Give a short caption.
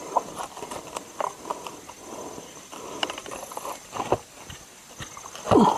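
String being pulled and wound around the rough bark of a split log, an irregular rustling and scraping with small clicks.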